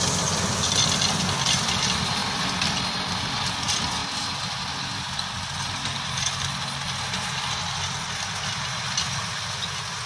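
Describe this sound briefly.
Kubota MU5501 tractor's four-cylinder diesel engine running under load, driving a rotary tiller that churns the soil.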